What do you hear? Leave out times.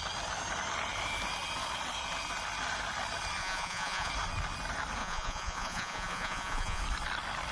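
Plastic toy car pushed by hand along rough concrete, its wheels and mechanism making a steady, rapid clicking rattle.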